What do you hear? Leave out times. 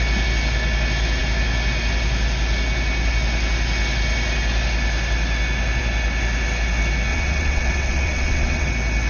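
Lockheed CF-104D Starfighter's J79 turbojet running on the ground at a steady setting: a loud, constant rushing jet noise with a high, unchanging whine over it.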